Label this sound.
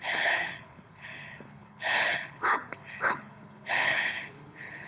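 dog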